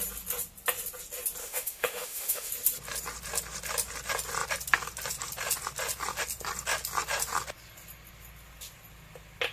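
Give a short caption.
Stone grinding slab and hand stone rubbing in rapid back-and-forth scraping strokes as green chillies, garlic and ginger are ground to a wet paste.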